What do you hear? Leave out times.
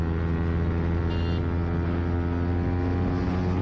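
Yamaha MT-15 single-cylinder motorcycle with a loud exhaust, ridden hard through the gears. The engine note climbs in each gear and drops sharply at each of several upshifts.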